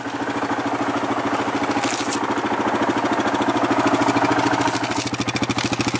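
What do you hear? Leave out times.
Yamaha Grizzly 700 ATV's single-cylinder engine working along a trail, fading and building again as the quad moves away and comes back.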